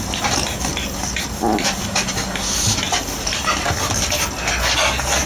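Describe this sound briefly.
Two French bulldog puppies play-wrestling: irregular scuffling and rustling on a shag rug, mixed with short puppy grunts and breathing noises.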